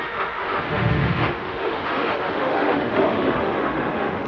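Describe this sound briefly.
Jet noise from BAE Hawk T1 jets flying past.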